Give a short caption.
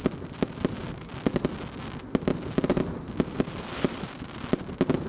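Fireworks display in a rapid-fire barrage: aerial shells launching and bursting in quick succession, many sharp bangs overlapping into a continuous crackling din.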